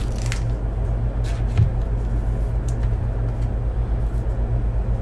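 A steady low hum under a few light taps and clicks of trading cards being handled and set down on a tabletop. The sharpest tap comes about two seconds in.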